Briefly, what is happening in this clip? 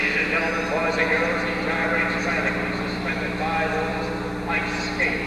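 A man's voice speaking indistinctly, in phrases separated by short pauses, with a steady low hum running underneath.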